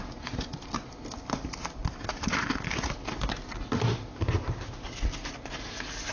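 Trading cards being handled and sorted by hand: a run of light clicks and taps of card on card, with one sharper knock about four seconds in.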